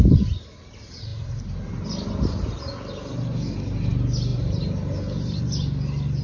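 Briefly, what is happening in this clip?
Small birds chirping over and over in the background.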